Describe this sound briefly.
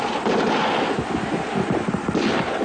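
Automatic gunfire.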